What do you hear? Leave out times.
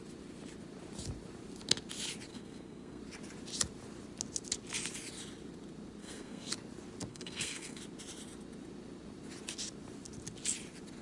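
Paper sticker sheets and cardstock cards being handled and laid down one after another: faint scattered rustles and light taps over a low steady hum.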